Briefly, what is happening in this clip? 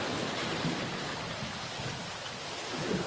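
Surf washing against the rocks of a jetty, with wind buffeting the microphone: a steady rushing noise with low rumbling gusts.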